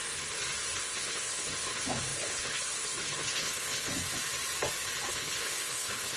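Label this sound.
sizzling food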